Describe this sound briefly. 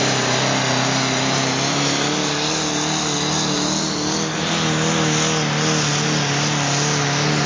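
Orange Fiat farm tractor's diesel engine at full throttle pulling a tractor-pulling sled, running loud and steady.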